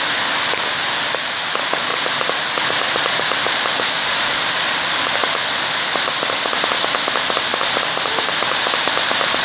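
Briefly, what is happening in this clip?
Waterfall pouring into its plunge pool.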